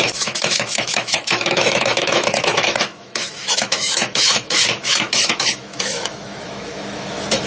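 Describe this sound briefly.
Metal spatulas on the frozen steel pan of a rolled ice cream maker: sharp taps and clicks of the blades chopping the watermelon ice cream mix, with stretches of rasping scraping as it is spread and scraped across the cold metal.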